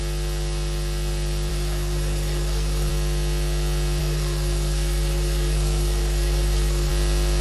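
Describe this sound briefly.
Steady electrical mains hum with a hiss of background noise, growing slightly louder.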